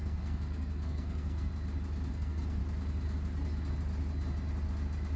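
PAZ 320414 city bus engine running steadily, heard from inside the passenger cabin as a deep, even hum with a light haze of road and cabin noise.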